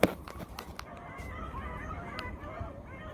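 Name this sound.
hound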